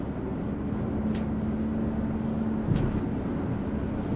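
Road noise of a moving car: a steady rumble of tyres and engine with an even hum, and a couple of faint clicks.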